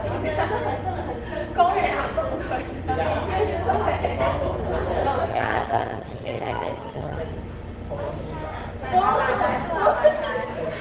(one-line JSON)
{"title": "Kaohsiung, Taiwan - In the restaurant", "date": "2012-02-25 14:31:00", "description": "In the restaurant, The sound of a group of students talking, Sony Hi-MD MZ-RH1, Sony ECM-MS907", "latitude": "22.64", "longitude": "120.30", "altitude": "10", "timezone": "Asia/Taipei"}